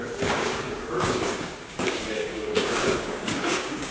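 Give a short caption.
Footsteps climbing a carpeted wooden staircase, with a few irregular sharp knocks and thumps.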